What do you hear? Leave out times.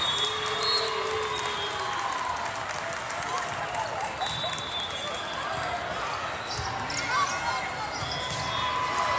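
Volleyball play in a large echoing hall: a steady din of many voices and shouted calls, with the ball being hit and bounced a few times and short high squeaks now and then from the court.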